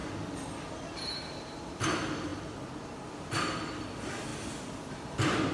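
Garage door track rail roll forming machine running with a steady mechanical noise, broken four times by sharp metallic clanks that ring on briefly, spaced about one and a half to two seconds apart.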